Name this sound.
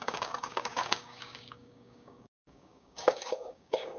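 kitchen prep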